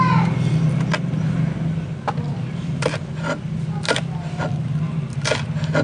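A large kitchen knife slicing fresh red chilies on a wooden chopping board: irregular sharp taps of the blade striking the board, roughly one a second.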